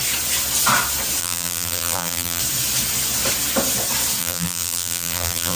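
Knife slicing a block of butter, with soft knocks as pieces drop into a bowl of beaten egg, over a steady hiss that stops near the end.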